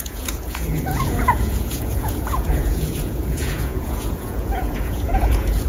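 A flock of domestic turkeys foraging, giving faint, scattered short calls, some of them sliding up in pitch.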